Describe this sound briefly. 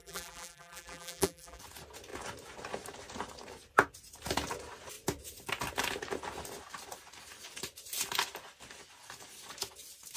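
Hands crushing and crumbling dyed gym chalk blocks: irregular dry crunches and sharp cracks as chunks break, with gritty rustling of powder in between.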